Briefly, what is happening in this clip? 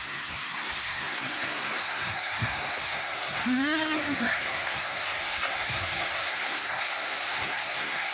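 Steady rushing of a waterfall pouring into a pool.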